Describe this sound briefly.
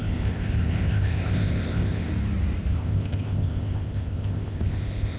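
Car driving past on a snow-covered street.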